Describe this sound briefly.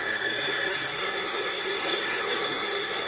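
Electric hand blender's motor driving a mini chopper bowl attachment, running steadily at full speed with a high whine as it blends brownie batter.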